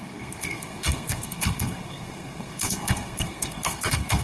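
Typing on a computer keyboard: quick, irregular key clicks in two runs, one about a second in and a longer one from about three seconds on, with a short pause between.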